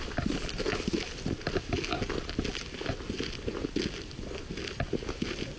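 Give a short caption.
Footsteps crunching on a snow-dusted road with clothing rustle, an irregular run of soft crunches and clicks with a few sharper ones.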